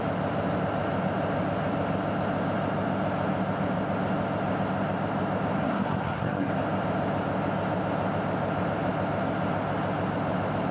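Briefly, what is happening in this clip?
JR Freight DF200 diesel-electric locomotive idling at a standstill: a steady, even engine hum with no change in speed.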